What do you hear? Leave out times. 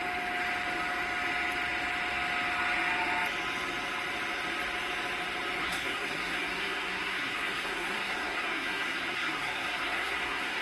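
Steady hum and hiss of factory machinery.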